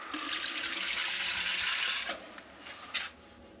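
Cloudy juice lees, the settled solids from the bottom of a stainless steel wine tank, gushing out of a tank outlet into a plastic measuring jug. It runs in a steady rush for about two seconds, then stops.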